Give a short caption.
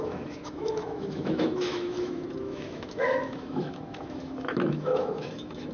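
A dog panting and whimpering softly in short, sliding whines.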